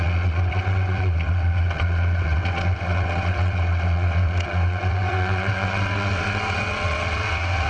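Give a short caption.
Mini stock race car's four-cylinder engine heard from inside the car at race pace, its pitch repeatedly climbing under throttle and dropping back as the driver lifts for the turns of the dirt oval.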